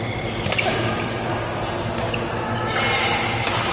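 Badminton rackets smacking a shuttlecock, two sharp hits about a second in and again near the end, ringing in a large echoing hall over a steady low hum.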